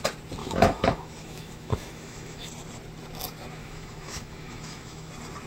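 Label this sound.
fabric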